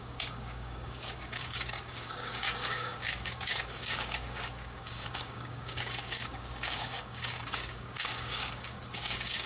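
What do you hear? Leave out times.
Scissors snipping a narrow strip of parchment paper: a faint, irregular series of short snips, with light paper handling.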